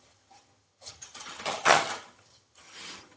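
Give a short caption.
Plastic case of a Power Macintosh 8100/80 tower being handled on a desk.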